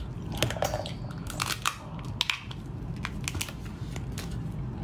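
Close-miked eating of lobster: chewing with irregular sharp crunchy clicks and crackles as the meat is bitten and pulled from the shell.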